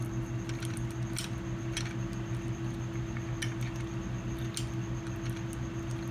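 Four light, sharp clicks from the parts of a hand-held 3D-printed magnetic gearbox, its plastic and magnet rings knocking together as the wobbling inner ring is tilted and turned by hand.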